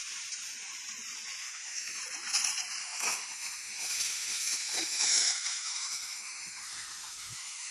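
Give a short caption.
Water sloshing and splashing, with a few louder splashes.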